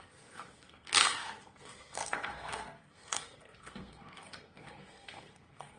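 Crunchy fried food being bitten and chewed close to the microphone: one loud crunch about half a second in, then softer scattered crunches.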